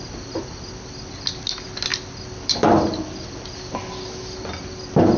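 Fuel transfer tank's hose and pump nozzle being coiled up and stowed: a few light clicks, then two heavier clunks about two and a half and four and a half seconds in. Insects trill steadily throughout.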